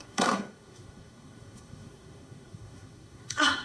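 A woman's short breathy exclamation, "ah", about half a second in, then near silence, and the start of a spoken "oh" near the end.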